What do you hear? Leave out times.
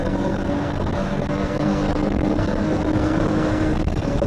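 BMW M235iR race car's turbocharged straight-six heard from inside the cockpit under hard acceleration.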